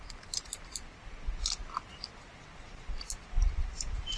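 Computer keyboard keys being typed, a run of short, irregularly spaced clicks.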